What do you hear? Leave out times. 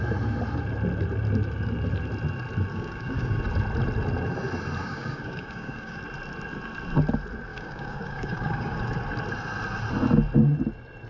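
A scuba diver breathing through a regulator, heard underwater.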